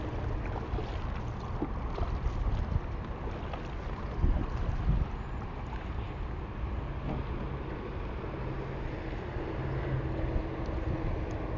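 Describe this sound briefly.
Steady wind rumble on the microphone and water around a kayak, with a few light clicks and knocks as paddle and fishing rod and reel are handled.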